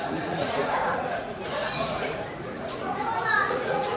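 Crowd chatter: many overlapping, indistinct voices of spectators, children's voices among them.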